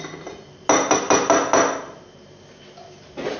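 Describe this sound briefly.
Small metal mesh strainer clinking against a porcelain plate.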